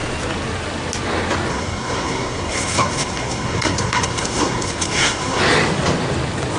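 Small handling clicks as a flat steel tool is lifted from a plastic storage case and turned in the fingers: a few sharp ticks, the loudest about four seconds in, then soft rustling.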